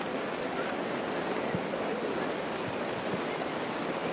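Heavy rain falling in a steady, dense hiss.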